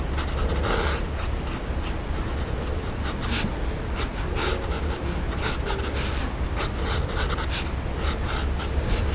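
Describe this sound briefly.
Mechanical pencil lead scratching across paper in short, irregular sketching strokes, over a faint low hum.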